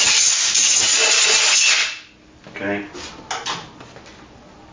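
Compressed-air blow gun blowing out a freshly drilled bolt hole in an exhaust manifold to clear out chips and carb cleaner. It gives two loud hissing blasts, the first short and the second about a second long, then stops about two seconds in.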